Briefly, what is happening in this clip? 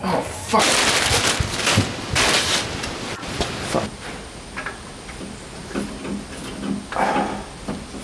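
Hand tools clinking, clicking and scraping on metal while a wrench works around the carburetor of a Saab V4 engine, in irregular bursts of sharp clicks with quieter gaps.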